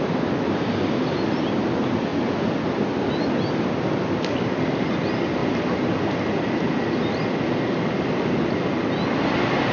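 Water churning in a canal lock chamber as it fills: a steady rushing wash from the turbulent inflow that boils up the surface. A single sharp knock near the end.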